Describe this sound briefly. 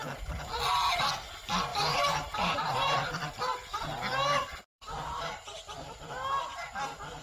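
A flock of domestic ducks and geese calling, a dense run of quacks and honks that overlap one another.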